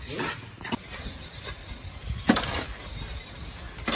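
Shovel scraping through soil on the steel cargo bed of a small tipper as the load is shovelled off by hand. It comes as a few separate scraping strokes, the loudest about two and a half and four seconds in.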